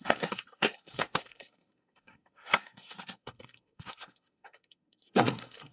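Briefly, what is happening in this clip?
Trading cards and plastic card holders being handled.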